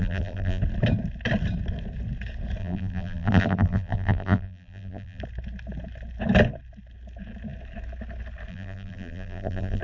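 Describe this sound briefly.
Underwater sound heard through a diving camera's housing.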